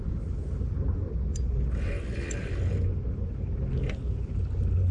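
Steady low rumble of wind and handling noise on the microphone, with a short hiss about two seconds in and two light clicks.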